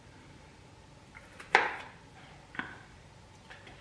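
A knife cutting a piece off an ear of corn, knocking sharply down onto a cutting board twice, about a second apart, with a couple of fainter taps.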